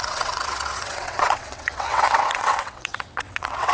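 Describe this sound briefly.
Toy remote-control cars driving, their small motors and plastic wheels making a steady whirring rattle.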